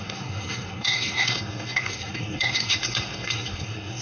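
A spoon clinking and scraping against a glass mixing bowl while stirring marinated mutton, in three short flurries of clinks.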